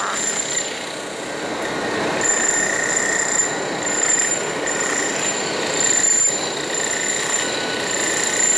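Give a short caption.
Electric hammer drill pounding into a concrete floor, running continuously with a steady high-pitched whine over the hammering.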